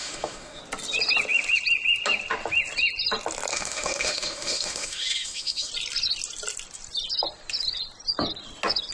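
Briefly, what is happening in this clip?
Risotto rice sizzling in a stainless steel pot as a wooden spoon stirs it.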